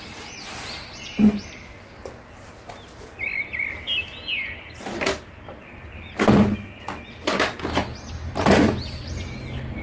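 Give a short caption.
Cardboard toy boxes and plastic-packaged action figures being handled and set down: irregular sharp knocks and clicks.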